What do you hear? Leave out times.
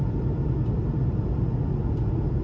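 Steady cabin noise of an Airbus A220-300 in flight, heard from a window seat: a low hum from its Pratt & Whitney PW1500G geared turbofan engines.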